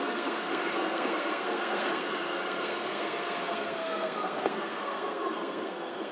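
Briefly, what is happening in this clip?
CTA 3200-series rapid transit car running, heard from inside the car: a steady rumble of wheels and motors on the track.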